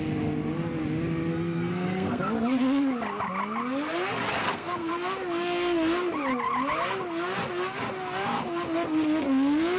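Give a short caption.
Drift car engine revved hard, its note wavering up and down quickly as the throttle is worked, over tyre squeal as the car slides.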